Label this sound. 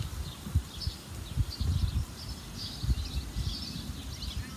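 birds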